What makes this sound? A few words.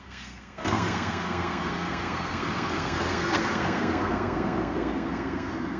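vehicle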